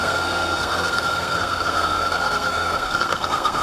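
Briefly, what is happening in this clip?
Axial Wraith RC truck's electric motor and two-speed gearbox, set in high, whining as it drives over dirt and grass, the pitch drifting slowly with speed.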